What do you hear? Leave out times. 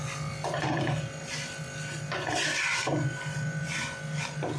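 Wooden spatula stirring and scraping a dry, crumbly roasted-chickpea panjeri mixture in a non-stick wok, in repeated short scrapes, over a steady low hum.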